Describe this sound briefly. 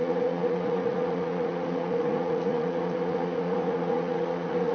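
Steady electrical hum inside a JR East E231 series commuter train car, with a constant whine and a lower drone whose pitch stays level throughout.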